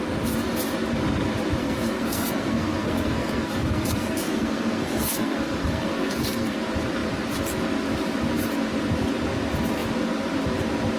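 Steady mechanical hum of running machinery, with a few steady tones in it. Faint crisp knife scrapes roughly every second as onions are peeled and trimmed by hand.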